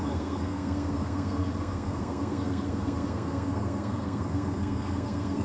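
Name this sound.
traffic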